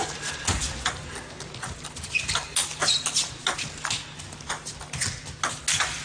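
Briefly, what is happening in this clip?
Table tennis rally: a celluloid ball clicking irregularly off bats and table, with shoes squeaking and shuffling on the court floor.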